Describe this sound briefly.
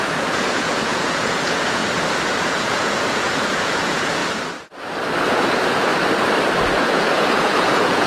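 Small mountain stream running fast over and between mossy boulders.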